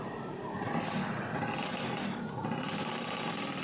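Small motorcycle engines buzzing past close by in busy road traffic, loudest at about two seconds in and again near the end.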